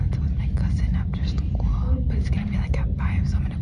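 A young woman whispering close to the microphone over a steady low rumble.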